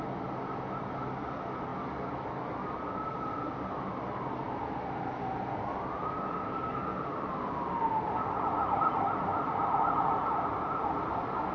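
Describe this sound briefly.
Emergency vehicle sirens from a responding fire engine and ambulance. Slow rising-and-falling wails switch to a steady held tone.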